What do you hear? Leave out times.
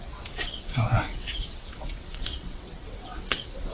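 Crickets chirping steadily, a row of short evenly spaced high chirps.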